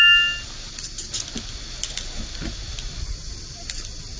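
Metal barbecue skewers clinking. A struck skewer's bright ring dies away in the first half-second, then light scattered clicks of metal on metal follow as the skewers are handled.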